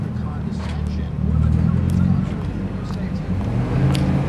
Flatbush - Ditmas Park, Brooklyn, NY, USA - Election Night in Brooklyn
Election Night in Brooklyn.
Zoom H4n
8 November 2016